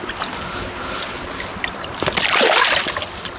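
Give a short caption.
Shallow river water splashing and sloshing around a landing net holding a fish.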